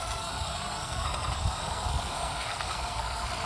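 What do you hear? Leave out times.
O gauge model train running along its track: a steady rumble of the locomotive and wheels on the rails.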